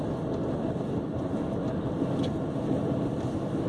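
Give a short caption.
Steady in-cabin road noise of a Chevrolet Cavalier cruising on a snow-covered highway: an even engine and tyre rumble with no changes.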